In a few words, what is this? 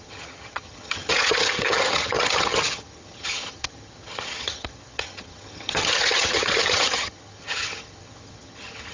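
mask sachets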